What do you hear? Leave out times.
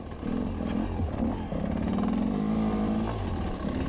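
Two-stroke enduro dirt bike engine being ridden, revving up and down continuously as the rider works the throttle.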